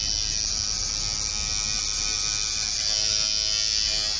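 Electric tattoo machine buzzing steadily as it runs.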